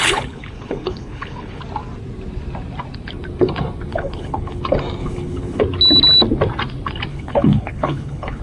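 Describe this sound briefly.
Scattered knocks and clicks with water sounds on a small fishing boat.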